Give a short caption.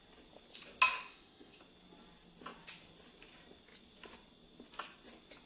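A metal spoon clinks and scrapes against ceramic bowls of rice and noodles at irregular moments.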